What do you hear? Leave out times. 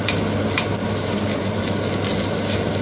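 Minced meat, onion and carrot sizzling in a non-stick frying pan while cold, clumped pasta from the fridge is stirred and broken up with a wooden spatula.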